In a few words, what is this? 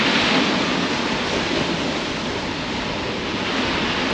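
ocean waves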